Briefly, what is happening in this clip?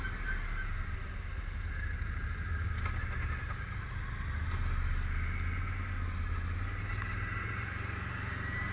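Can-Am Outlander ATV engine running at low riding speed, with a steady low drone that rises and eases a few times with the throttle.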